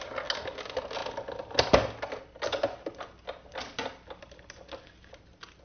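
Sizzix Big Shot hand-crank die-cutting machine running a die and gold foil through its rollers, cranked through more than once so the detailed frame cuts cleanly. The sound is irregular clicks and knocks from the handle and plates, the loudest about one and a half seconds in.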